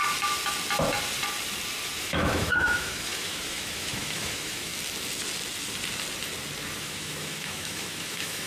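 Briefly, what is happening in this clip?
Egg for dashimaki tamago sizzling in a square tamagoyaki pan over a gas flame.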